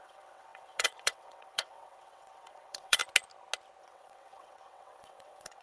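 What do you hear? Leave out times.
A paintbrush daubing paint-stripping gel onto a cast-iron drill press head, with the casting and brush being handled: irregular soft clicks and taps, a few in quick clusters, over a faint steady hum.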